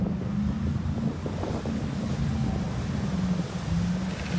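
Off-road truck engines running steadily as they drive through a mud pit, with wind buffeting the microphone.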